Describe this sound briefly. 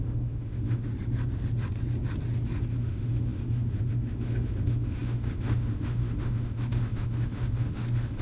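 Handheld scraping tool stroked quickly over oiled skin in instrument-assisted soft-tissue work on a man's back.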